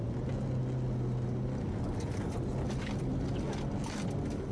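Volvo 240 rally car's engine running hard under load, heard from inside the cabin. The engine note drops slightly about two seconds in. Scattered short, sharp clatters sound over it.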